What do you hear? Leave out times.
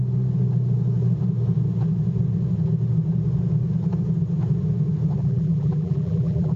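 Dodge Viper GTS's V10 engine heard from inside the cabin, running steadily at low revs.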